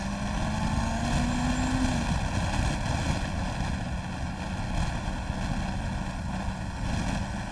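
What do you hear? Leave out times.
Motorcycle engine pulling away and accelerating.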